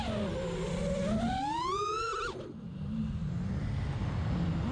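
Brushless motors of an FPV quadcopter (Flywoo NIN 2207 2450Kv on 5-inch props) whining with the throttle. The pitch climbs and dips, drops away sharply about halfway through as the throttle is cut, and climbs again near the end, over a low rumble.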